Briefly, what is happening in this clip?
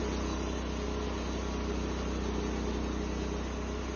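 Small gasoline engine on a homemade bandsaw mill running with a steady hum.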